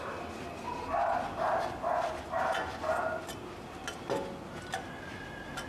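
A dog barking in the background, five short barks in quick succession at about two a second.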